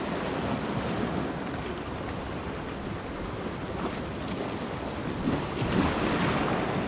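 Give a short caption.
Sea waves washing against a rocky shore, with wind on the microphone.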